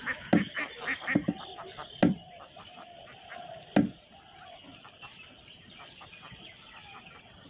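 Combination pliers crimping a small lug onto twisted flexible wire: sharp metallic clicks of the jaws, the loudest about half a second, two and a quarter and four seconds in, with lighter clicks and handling in the first second and a half.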